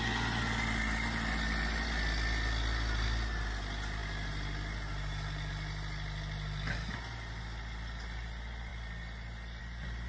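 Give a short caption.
Kubota M8540 tractor's diesel engine working under load as it pushes soil with a front blade, its pitch stepping up and down.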